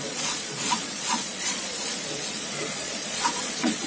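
Wooden spatula stirring and scraping a mixture of grated coconut and jaggery in a non-stick pan: several short scrapes in the first two seconds and two more near the end, the last the loudest, over a steady hiss of the mixture cooking.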